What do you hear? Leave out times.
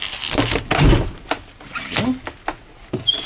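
Handling noise as a golf cart windshield panel is set into its rubber bottom extrusion: scattered light taps and knocks.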